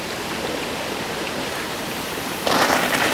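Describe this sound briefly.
Downhill mountain bike ridden over a loose gravel trail: tyres crunching and skidding on gravel with the rattle of the bike, swelling in about four loud passes and fading between them over a steady hiss.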